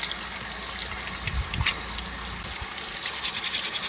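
Water sloshing and trickling in a steel wok as live crabs are lifted and turned in it, with scattered light clicks of shell on metal and one sharper click about one and a half seconds in.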